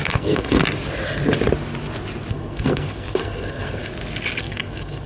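A chapati torn by hand close to the microphone: a quick run of short, dry crackles in the first couple of seconds. After that come a few soft ticks as the piece of roti scoops up okra from the plate.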